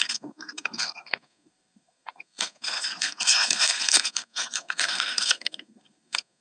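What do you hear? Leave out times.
Small sheet of origami paper rustling and crackling as it is folded and pinched by hand. The sound comes in irregular clusters of small crackles.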